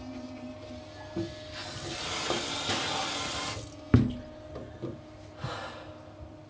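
An electric toothbrush buzzes steadily for about a second, then a tap runs into a bathroom sink for about two seconds. A sharp knock follows, then a few small knocks.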